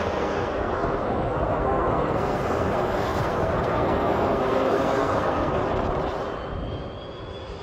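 Jet engines of a twin-engine widebody airliner landing, a steady loud rushing noise that falls away about six and a half seconds in. Near the end a fainter, higher jet whine from a business jet on approach takes over.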